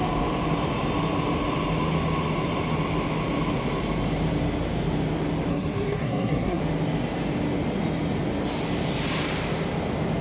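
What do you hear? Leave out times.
Delhi Metro train pulling into a platform and braking to a stop.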